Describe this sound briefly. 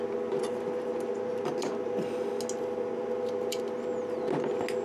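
A steady multi-pitched hum, with a few sharp clicks and knocks as hands work on wiring and parts inside an open CB radio chassis.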